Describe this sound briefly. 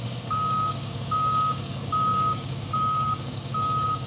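Arcade claw machine running.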